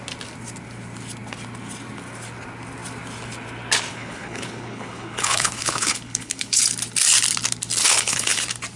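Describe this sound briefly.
Foil trading card packs being torn open and crinkled, in several bursts of crackling and tearing, with quieter stretches of cards being handled in between.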